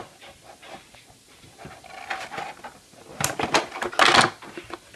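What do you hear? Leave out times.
Clear plastic blister tray of a model airliner being handled and opened.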